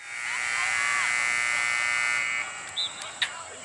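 A loud, steady buzzing tone that fades in and holds for about two and a half seconds, then cuts off. After it come quieter field sounds: brief calls and a sharp click.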